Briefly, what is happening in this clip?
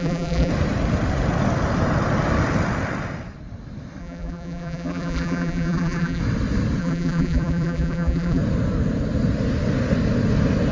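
Loud rushing roar of heavy shore-break waves crashing and whitewater churning.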